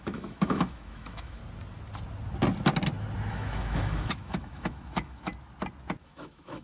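Metal tools and shock-absorber parts being handled: irregular clanks and knocks with a low rumble about halfway through, then a steady run of sharp clicks at about three a second.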